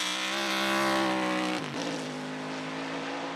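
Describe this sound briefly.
A 1995 Ford Mustang GTS-1 Trans-Am race car's 750 hp Ford V8 revving hard, its note climbing and dropping again and again as it accelerates, shifts and drives past.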